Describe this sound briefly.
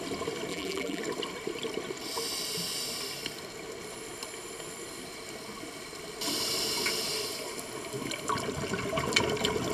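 Scuba diver breathing through a regulator underwater, heard through an underwater camera housing.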